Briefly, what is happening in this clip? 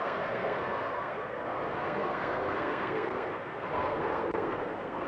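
Jet aircraft flying over in formation.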